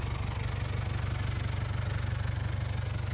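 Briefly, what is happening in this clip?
1975 International 574 tractor's engine idling steadily.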